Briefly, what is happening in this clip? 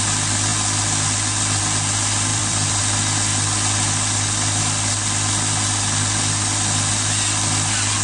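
Small bench belt sander running steadily, with a drill spinning a fishing-float body against the belt and a steady sanding hiss.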